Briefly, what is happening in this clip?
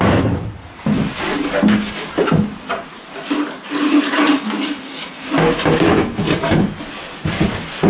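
Knocks, thuds and scrapes of a heavy wooden loudspeaker cabinet being handled, its lid opened and shut. The handling comes in two bouts, with a quieter stretch of steady hiss between them.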